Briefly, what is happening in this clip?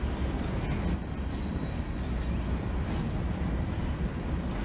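Coal hopper cars of a Norfolk Southern freight train rolling past: a steady, loud rumble and clatter of steel wheels on the rails.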